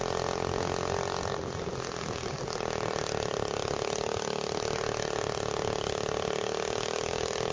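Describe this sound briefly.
Go-kart engine heard onboard at racing speed, its pitch rising and falling as the throttle is worked.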